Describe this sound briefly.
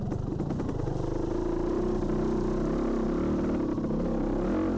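Dirt bike engine running hard under a rider on a rough trail, its pitch rising and falling as the throttle opens and closes, with rattling from the bike over the bumps.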